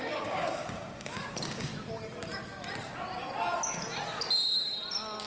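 Basketball being dribbled on a hardwood gym floor, amid shouting and chatter from spectators echoing in the hall. A few sharp, high-pitched squeaks come about three and a half and four and a half seconds in.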